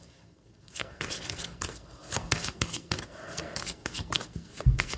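A tarot deck being shuffled by hand, heard as a quick, irregular run of crisp card snaps and slaps starting about a second in.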